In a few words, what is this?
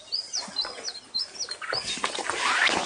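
songbird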